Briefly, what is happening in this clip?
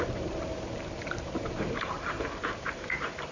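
Chewing a mouthful of stir-fried vegetables: faint, irregular small clicks.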